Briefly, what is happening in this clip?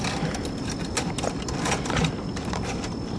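Irregular light clicks and taps of hardware being handled and tightened by hand where a PVC bird-house pole fits onto its metal post.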